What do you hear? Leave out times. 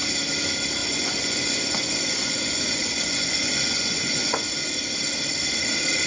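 Small homemade model dynamo running as a motor on a 3-volt battery, its open-stator armature and brushes spinning with a steady high whine.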